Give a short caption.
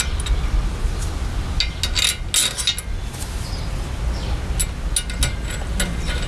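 Hand ratchet clicking in short runs, with light clinks of metal tools, as the brake-pad retaining pins are tightened into a Spoon Sports four-piston brake caliper. A low steady rumble runs underneath.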